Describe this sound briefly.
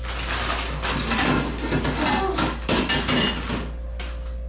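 Plates, containers and serving utensils clattering and clinking as food is dished out.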